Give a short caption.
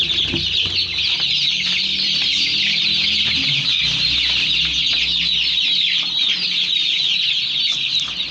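A pen full of 19-day-old Joper (Indonesian native crossbreed) chicks peeping nonstop, many short, high, falling peeps overlapping into a continuous chorus.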